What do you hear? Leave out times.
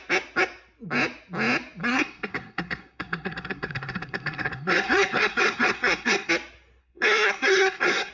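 Bocote-wood duck call blown by mouth.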